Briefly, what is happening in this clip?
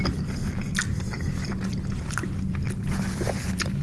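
Close-miked chewing of a mouthful of loaded tater tots: wet mouth sounds with irregular sharp clicks and crunches, over a steady low hum.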